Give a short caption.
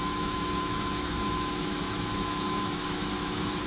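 Roller brake tester running under a motorhome's front wheels: a steady mechanical hum with a thin, constant whine and no change in pitch.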